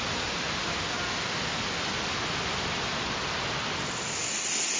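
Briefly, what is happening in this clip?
Waterfall: a loud, steady rush of falling water with no break.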